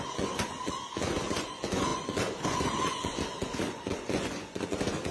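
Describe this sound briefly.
Fireworks going off all around: dense, continuous rapid-fire crackling and popping of firecrackers and spark fountains.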